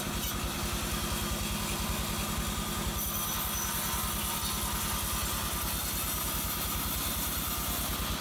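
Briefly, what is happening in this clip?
Band sawmill running steadily with a loud engine-like drone as it cuts albasia wood.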